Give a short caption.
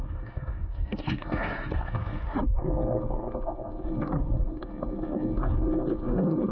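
Muffled underwater water noise picked up through a waterproof camera housing as divers swim, a steady rushing rumble with scattered clicks and knocks.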